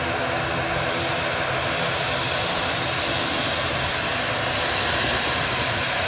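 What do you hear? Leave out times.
Twin turboprop engines of an ATR 42-500 (Pratt & Whitney Canada PW127-series driving six-blade propellers) running steadily as the aircraft moves along the runway, a low propeller drone over a broad rushing noise.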